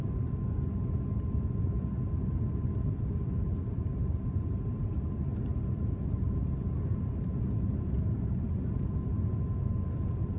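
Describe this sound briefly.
Jet airliner cabin noise: a steady low rumble of engines and airflow heard from inside the passenger cabin, with a faint steady high tone above it.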